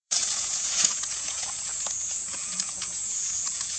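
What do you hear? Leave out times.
Macaques moving and feeding in dry leaf litter: scattered light crackles and rustles over a steady high-pitched insect drone.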